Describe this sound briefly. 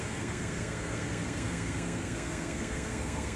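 Ship's engine-room machinery running: a loud, steady drone with a low hum under a broad hiss, unbroken throughout.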